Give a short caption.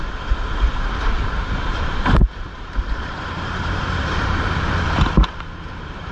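Whitewater rapids rushing around a kayak, close on a GoPro's microphone: a steady dense rush of water with low buffeting from wind and splashes on the camera.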